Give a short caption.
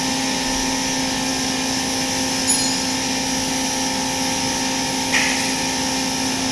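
Steady hum of a running motor, with several fixed tones and a high hiss, broken by a few short knocks.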